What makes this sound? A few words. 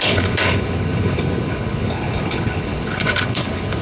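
makeup container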